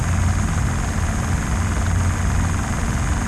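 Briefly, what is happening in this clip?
A steady low rumble with a faint high-pitched whine above it, unchanging throughout, with no distinct events.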